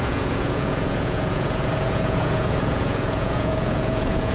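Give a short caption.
Go-kart engine running at full throttle. Its pitch climbs several times as it accelerates and drops away between climbs, over a constant rushing noise.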